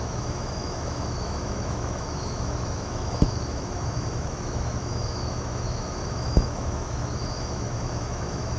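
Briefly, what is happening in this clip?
Evening insect chorus of crickets chirping in a steady, pulsing high trill, over a low steady hum.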